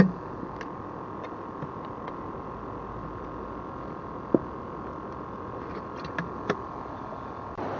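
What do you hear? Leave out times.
Steady hum of a small battery-powered aquarium air pump aerating a plastic water jug that holds live caught fish, with a few sharp knocks from handling.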